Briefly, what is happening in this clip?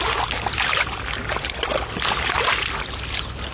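Feet wading and stepping through shallow muddy water, with irregular splashes and sloshes throughout, along with hands digging in the wet mud.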